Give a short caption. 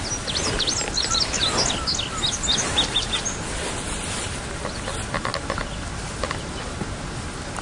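Five-week-old Australian Labradoodle puppies moving and playing in long grass close to the microphone.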